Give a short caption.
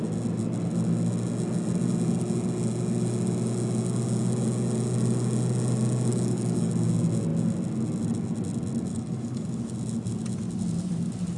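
Honda Civic 1.8 i-VTEC engine and tyre noise heard inside the car's cabin while driving.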